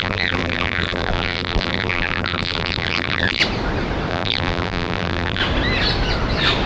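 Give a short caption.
Birds chirping and calling: a dense, continuous chatter of short calls with a few brief lulls.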